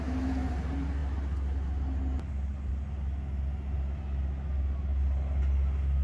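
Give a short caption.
Diesel engines of semi-trucks running at low speed, a deep steady rumble, as tractor-trailers pull out through a depot gate one after another.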